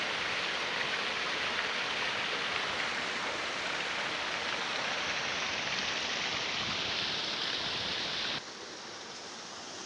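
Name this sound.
stream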